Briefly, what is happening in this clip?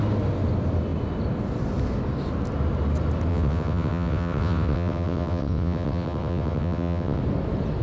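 Low, steady rumble of distant city traffic heard from a rooftop.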